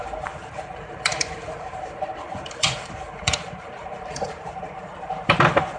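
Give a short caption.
Hands handling a rough mineral specimen: a dozen or so scattered sharp clicks and taps.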